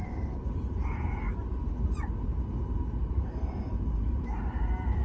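Steady, loud low rumble, with a few short high-pitched calls about a second in and near the end, and a quick falling squeak around two seconds in.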